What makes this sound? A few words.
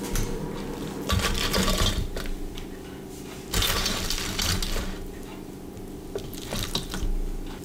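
fried chicken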